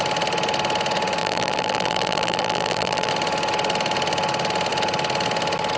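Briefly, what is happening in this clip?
Home-movie projector running steadily: a continuous mechanical whirr with a constant hum that does not change.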